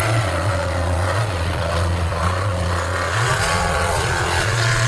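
Engine of an off-road race vehicle running hard, its pitch rising and falling as it revs.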